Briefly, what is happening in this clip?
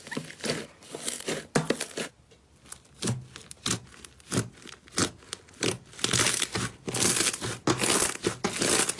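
Hands kneading, pressing and pulling apart slime, with soft crackling and tearing sounds.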